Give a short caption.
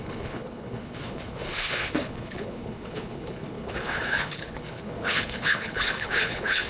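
Bicycle steel inner cable being drawn by hand through its housing: a couple of brief scrapes.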